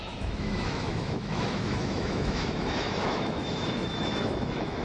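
Lockheed C-5 Galaxy's four turbofan engines at takeoff power: a steady rushing jet noise with a thin high whine, getting louder about half a second in.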